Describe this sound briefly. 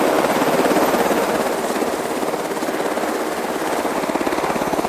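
UH-60 Black Hawk helicopter's rotors and turbine engines running, a steady heavy noise as the helicopters hover, land and idle on the ground with rotors turning.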